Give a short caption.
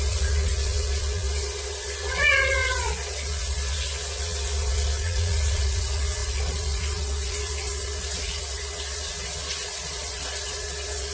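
Shower water running in a steady hiss.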